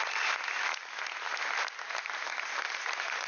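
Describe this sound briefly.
Audience applauding.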